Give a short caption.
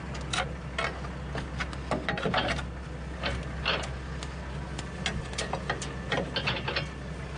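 Sharp metal clicks, knocks and scraping of a steel blade-change lever working at the blade holders under the discs of a Pöttinger Novacat disc mower, over a steady low engine hum.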